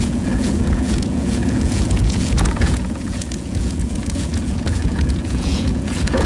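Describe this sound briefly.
Bicycle ride: steady low wind rumble on the microphone and tyre noise on asphalt, with many small clicks and rattles scattered throughout.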